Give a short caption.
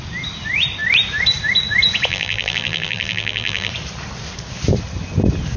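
A songbird singing: a run of rising chirps.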